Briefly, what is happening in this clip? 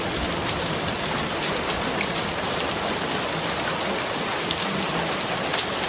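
Steady rain: an even hiss with scattered faint drop ticks throughout.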